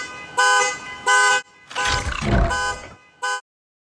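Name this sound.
car horn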